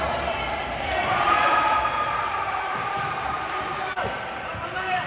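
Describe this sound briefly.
Basketball game in a gym with a hard floor: basketballs bouncing and shouting voices echo around the hall.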